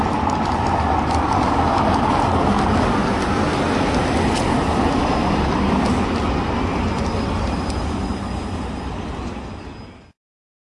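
Town street ambience: a steady hum of road traffic with a few faint clicks, fading out and cutting to silence near the end.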